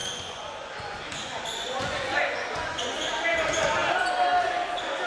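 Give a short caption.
Basketball game in an echoing gym: indistinct voices and crowd chatter over a basketball bouncing on the hardwood court.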